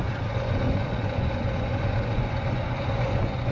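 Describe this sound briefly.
Golf cart running steadily at speed, a continuous low hum with a steady higher tone over an even rushing noise.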